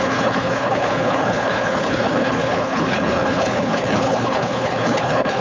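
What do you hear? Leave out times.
Work at a hydraulic catalytic-converter guillotine: repeated knocks and clatter of metal shells and broken ceramic substrate over a steady machine hum.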